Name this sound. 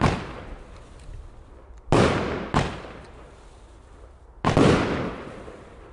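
fireworks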